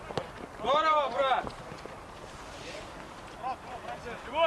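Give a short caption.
Footballers shouting and calling to each other on the pitch.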